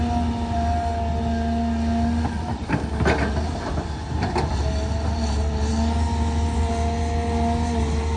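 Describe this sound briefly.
Caterpillar hydraulic excavator working: a steady low diesel drone with a hydraulic whine that cuts out and comes back as the arm moves, one slide upward in pitch, and a few sharp knocks and cracks from the bucket working in the brush and soil.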